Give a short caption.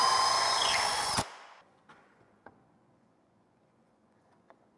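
A Milwaukee Fuel cordless drill running in two short steady bursts, boring pocket holes through a pocket-hole jig into a cedar rail cap.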